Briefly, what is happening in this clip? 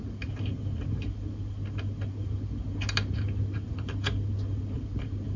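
Sparse small metallic clicks and taps as fingers handle the cylinder block and fittings of a Märklin 16051 model steam engine.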